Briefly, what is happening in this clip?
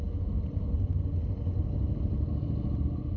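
Honda NC700 motorcycle's parallel-twin engine running at low speed, a steady low rumble.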